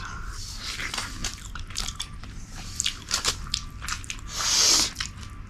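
Close-miked eating sounds: chewing, crunching and lip smacks of people eating king fish curry with rice, as many short sharp clicks. A brief hiss about four and a half seconds in.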